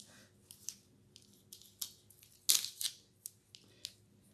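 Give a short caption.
Scattered clicks, crackles and rustles of wire leads and tape being handled while twisting the power leads onto a battery's terminals.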